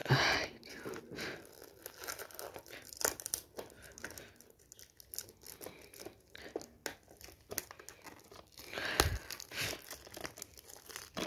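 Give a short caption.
Plastic shrink wrap being torn and peeled off a DVD case, crinkling and crackling with scattered taps.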